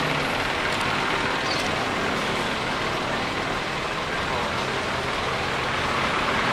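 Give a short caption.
Engine of a motor vehicle running steadily close by, a low hum with road noise.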